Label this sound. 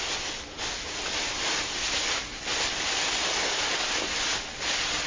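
plastic bag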